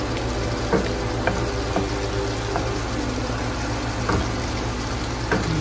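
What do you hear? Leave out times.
Shrimp sizzling in garlic butter in a stainless steel skillet as a wooden spoon stirs them, with scattered light clicks and scrapes of the spoon against the pan.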